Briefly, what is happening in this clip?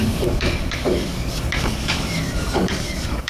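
Chalk writing on a blackboard: irregular sharp taps and short scrapes as the chalk strikes and drags across the board.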